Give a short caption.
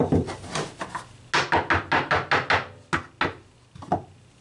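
Kitchen handling sounds of pies being made on a floured countertop: scattered knocks and taps of a plastic pie press and rolling pin against the counter, with rustling between them.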